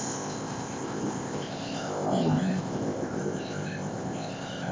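Steady suburban outdoor background noise with small birds calling: short rising chirps in quick runs of two to four, about two seconds in and again about four seconds in.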